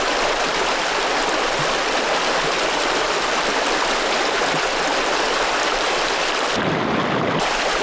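Small woodland stream running over riffles: a steady rush of water.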